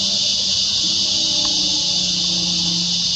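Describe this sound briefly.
Steady high-pitched chorus of insects, unchanging throughout, with faint held tones lower down.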